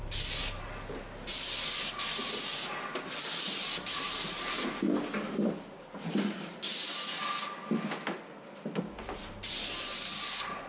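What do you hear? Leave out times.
Airless paint spray gun with a 310 fine-finish tip spraying primer in repeated short bursts, each hiss starting and stopping sharply with a trigger pull. A few clicks fall between bursts over a steady low hum.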